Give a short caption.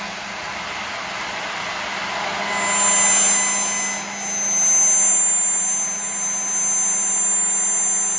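Laguna SmartShop 3 CNC router's 12 HP spindle running and milling, with a steady whine over cutting noise. First it cuts a black sheet stock.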